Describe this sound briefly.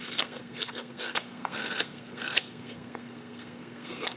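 Hook knife shaving the inside of a green sycamore belt cup: short cutting strokes in quick runs of several.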